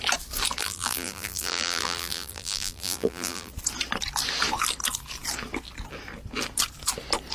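Close-miked mouth sounds of chewing a thin slice of cured ham (jamón): wet mouth clicks and lip smacks, many sharp clicks throughout.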